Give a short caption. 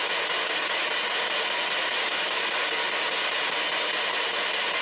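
P-SB7 spirit box sweeping through FM radio stations: loud, steady radio static hiss, with no voice picked out of it.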